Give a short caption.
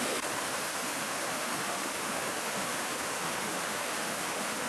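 Forest stream rushing over rocks.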